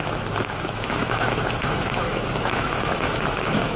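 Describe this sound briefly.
Heavy rain falling steadily on flooded pavement and standing water, with frequent sharp drip impacts close by.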